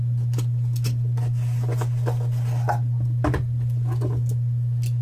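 A sealed cardboard trading-card box being cut open with a blade and handled: scattered light scrapes, taps and rustles, with a couple of sharper knocks about two and a half and three seconds in. A steady low hum runs underneath.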